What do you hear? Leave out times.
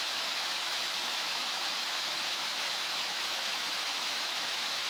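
Underground waterfall in a cave passage pouring down over rock: a loud, steady rush of falling water that does not change.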